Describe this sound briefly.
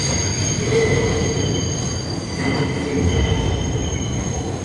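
New York City Subway train running through an elevated IRT White Plains Road Line station, its steel wheels squealing on the rails in long, steady high-pitched tones over a loud rumble.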